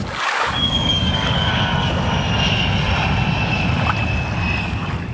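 Aircraft passing overhead: a low rumble with a thin whine that slowly falls in pitch, fading out near the end.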